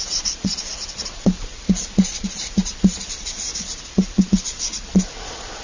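Marker pen writing on a whiteboard: a faint, irregular run of short strokes as letters are drawn.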